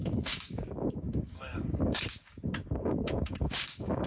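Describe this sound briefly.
Suppressed AR-15-style rifle fired semi-automatically.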